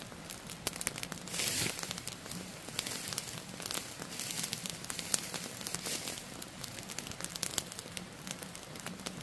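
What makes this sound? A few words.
dry vegetation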